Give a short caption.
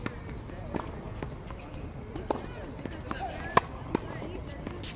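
Tennis balls struck by racquets and bouncing on a hard court during a baseline rally.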